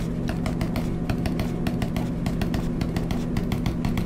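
Stylus pen tapping on a graphics tablet as short hatching lines are drawn: a quick, even run of light clicks, about five a second. Underneath is a faint, steady low hum.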